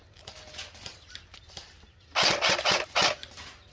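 Airsoft rifle firing: a short rapid burst of sharp cracks about two and a half seconds in, then another shot a moment later, with fainter scattered shots before.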